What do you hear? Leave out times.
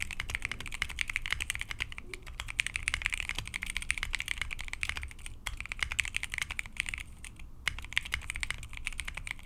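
Fast, continuous typing on a Simpler60 mechanical keyboard with ThicThock Konpeitous linear switches in a PC plate, with plate and case foam: a pretty muted, even patter of keystrokes.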